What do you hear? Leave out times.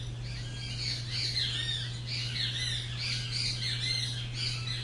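Birds chirping.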